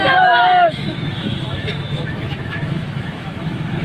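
A woman shouting loudly, cut off about a second in, followed by a crowd murmuring and a low background rumble.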